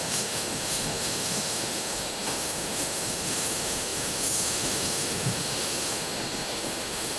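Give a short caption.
Steak sizzling on a hot Himalayan salt block over a wood fire: a steady, loud hiss of fat and juices.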